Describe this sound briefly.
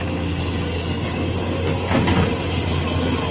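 Diesel engine of a SANY SY220C-9 crawler excavator running steadily with a deep hum.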